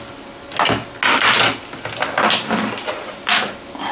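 A handful of sharp plastic and metal clicks and clatters as the amplifier's rear panel and fuse holder are handled on a workbench, the loudest a little over a second in.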